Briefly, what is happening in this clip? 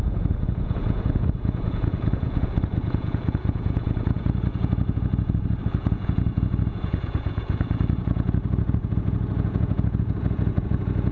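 1997 Ducati 900SS's air-cooled V-twin engine heard on board: it revs up under acceleration.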